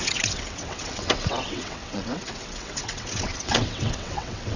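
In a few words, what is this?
fish splashing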